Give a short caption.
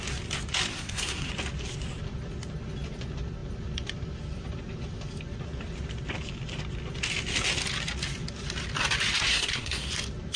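Scattered handling noises over a steady low hum.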